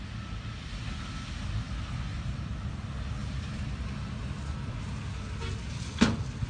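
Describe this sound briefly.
Diesel engines of a bulldozer and loaded dump trucks running steadily, with a handful of sharp knocks.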